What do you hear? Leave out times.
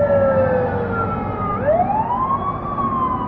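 Fire engine siren wailing.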